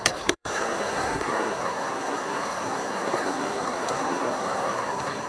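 Shallow river water rushing steadily over rocks, after a brief cut to silence about half a second in.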